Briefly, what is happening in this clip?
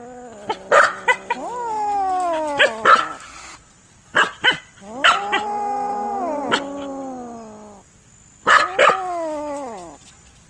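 Kittens mewing over and over: high, arching cries that rise and fall in pitch, several voices now and then overlapping. Sharp short clicks are scattered among the cries.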